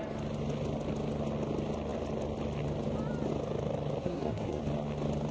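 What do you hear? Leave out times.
A rescue helicopter hovering low, its turbine engines and rotor running steadily: a constant dense noise with steady low tones and a fast rotor beat underneath.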